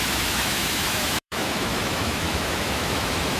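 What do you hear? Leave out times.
Mountain stream rushing over granite boulders in white-water rapids and small cascades, a steady loud rush of water.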